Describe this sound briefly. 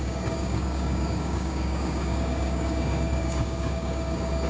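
Diesel locomotive CNW 6847 heard from its cab: the engine runs under power with a strong low drone and several steady whining tones.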